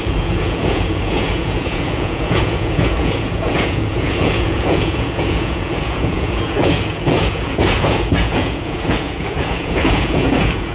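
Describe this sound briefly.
ICF passenger coach wheels clattering over rail joints and yard points as the train pulls out of the station, sharp knocks coming in irregular clusters over a steady low rumble of the running gear.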